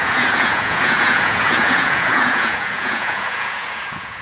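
Intercity passenger train passing at speed close by: a steady rush of wheels on rail and air. About three seconds in it starts to fade as the last coach goes by and the train moves away.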